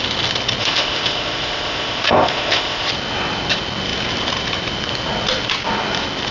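Small scissors snipping into a scalloped cardstock circle: a few separate crisp snips. The loudest comes about two seconds in, and two more come close together a little after five seconds.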